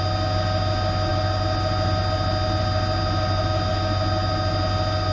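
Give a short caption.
Steady low hum with several constant high whining tones above it, unchanging throughout, with no voices or events.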